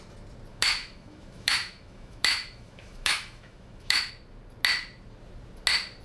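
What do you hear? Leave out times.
A mallet tapping a metal chiropractic adjusting instrument held against the upper back: repeated sharp strikes, each with a short metallic ring.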